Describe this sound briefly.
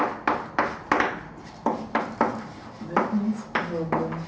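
Chalk writing on a blackboard.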